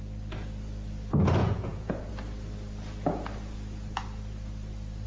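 A heavy thunk about one and a half seconds in, then a few lighter knocks and clicks, over a steady low hum.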